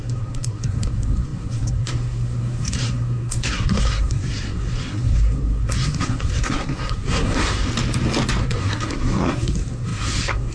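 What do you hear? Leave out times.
Plastic spiral springs handled and rubbed against each other and the wooden tabletop.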